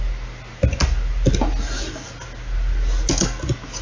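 A few keystrokes on a computer keyboard, in two short clusters: about a second in and again a little after three seconds in, over a low steady hum.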